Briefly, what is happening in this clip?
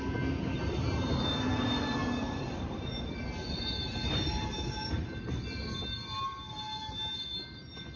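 Loaded oil tank cars of a slow freight train rolling through a grade crossing: a steady rumble of steel wheels on rail, with high, drawn-out squeals from the wheels coming and going over it.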